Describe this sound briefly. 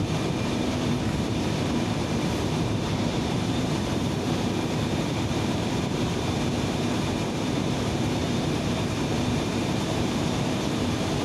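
Steady, loud machinery drone of a power station's turbine hall, a dense unbroken noise with faint steady tones in it.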